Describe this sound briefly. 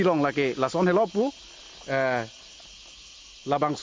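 A man talking in short phrases, over a steady high-pitched buzz of insects.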